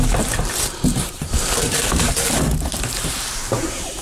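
Clear plastic bag around an air fryer crinkling and rustling, and its cardboard carton scraping, as the fryer is lifted out of the box; irregular rustles with a few short knocks.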